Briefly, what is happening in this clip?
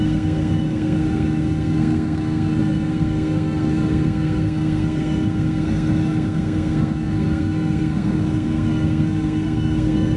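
Boeing 737-400's CFM56-3C1 turbofan engines at high power as the jet climbs just after liftoff, heard inside the cabin beside the wing.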